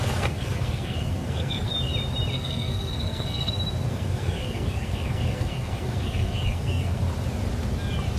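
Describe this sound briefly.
Wild turkeys and songbirds in a spring field: songbird trills and chips come and go.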